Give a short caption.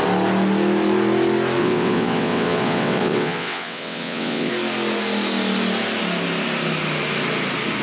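Twin-turbo LS V8 in a Toyota Hilux running on a chassis dyno: it holds steady revs.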